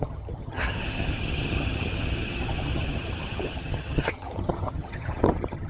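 A person blowing one long breath by mouth into the inflation valve of an Alpacka packraft, a steady rushing hiss lasting about three and a half seconds, to top off the last air in the nearly full raft. A few small clicks follow.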